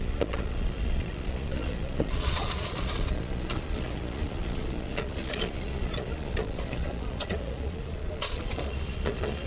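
Busy street ambience: a steady low traffic rumble with scattered sharp clinks and taps, and a brief hiss about two and a half seconds in.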